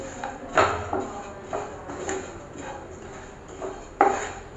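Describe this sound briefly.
Wooden spatula stirring and scraping whole seeds and spices around a non-stick kadhai as they dry-roast on low heat.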